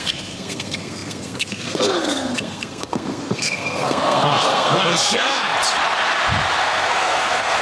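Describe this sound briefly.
Tennis rally on a hard court.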